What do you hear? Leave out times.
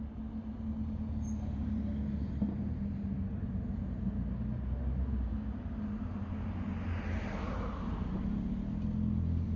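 Classic rally car engines running as the cars drive slowly past at close range: a steady low engine drone.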